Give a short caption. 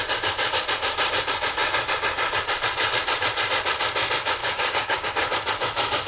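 Rio Grande class K-36 narrow-gauge steam locomotive working hard upgrade, its exhaust beating steadily with a hiss of steam.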